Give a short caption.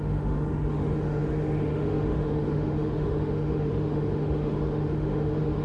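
Suzuki 300 hp V6 four-stroke outboard running steadily at high speed, a constant engine drone mixed with the rush of wind and water around the moving boat.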